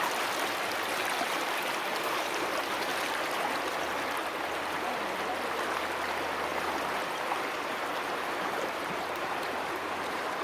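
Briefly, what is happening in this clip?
Shallow river rushing steadily over stones and boulders.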